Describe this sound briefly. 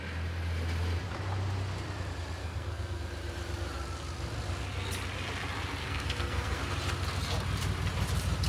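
A car engine running, a low, pulsing sound that grows steadily louder.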